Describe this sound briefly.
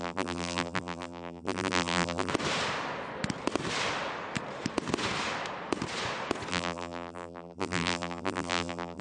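Consumer aerial firework cakes firing continuously.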